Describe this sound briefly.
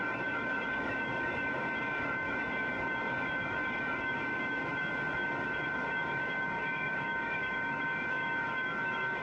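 Railroad crossing warning bell ringing in rapid, steady strokes over the rumble of a train passing through the crossing.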